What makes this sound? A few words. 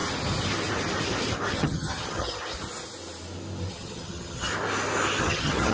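hand dryer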